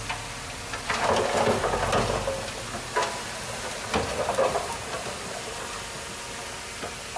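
Dump truck tipping out a load of soil and rocks: the material slides off the raised bed and tumbles onto the pile in uneven rushes and clattering knocks, busiest in the first half and thinning out toward the end, with a low steady engine hum underneath.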